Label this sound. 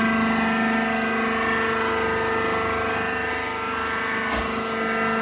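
baler motor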